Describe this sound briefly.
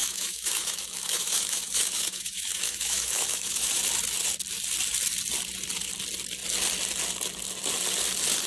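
Shiny metallic wrapping paper crinkling and rustling continuously as hands unfold it and pull a parcel open.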